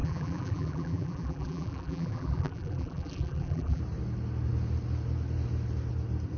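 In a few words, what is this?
car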